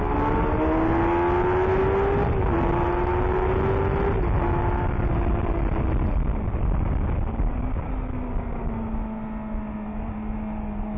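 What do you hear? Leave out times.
Suzuki GSX-R750 K4's inline-four engine heard from the rider's seat at race pace.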